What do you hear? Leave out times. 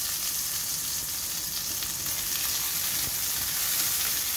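Small whole red onions sizzling in hot oil in a non-stick wok: a steady frying hiss, with light scrapes and clicks as a spatula stirs them.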